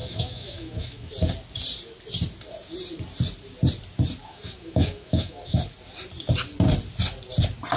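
A utensil stirring and scraping a flour dough mixture in a plastic bowl as ice water is worked in. It makes a quick run of short knocks and scrapes, about two or three a second, with the loudest toward the end.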